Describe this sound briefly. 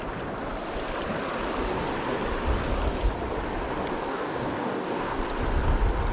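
Fast, turbulent creek water rushing steadily over a rough bed.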